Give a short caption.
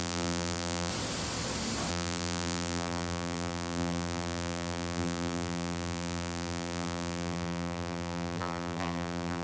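Car wash tunnel running.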